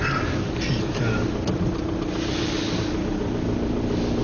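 Steady engine and road rumble heard inside a car driving on a motorway, with a low even hum.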